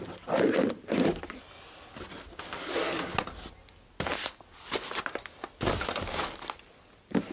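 Gear being handled and packed by hand: rustling of cloth pouches and a fur pelt among irregular knocks and clicks, one of them sharp about halfway through. The sounds stop suddenly near the end.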